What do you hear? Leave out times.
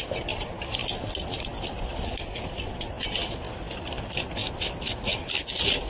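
A blade cutting and scraping through the silicone sealant that holds a metal chimney cap down: a run of short, irregular scraping strokes.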